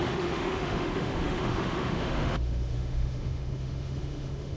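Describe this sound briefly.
Car driving through a rainstorm, heard from inside: steady tyre and road noise on a wet road with rain on the car.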